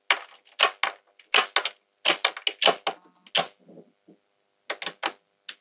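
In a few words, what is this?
magnetic balls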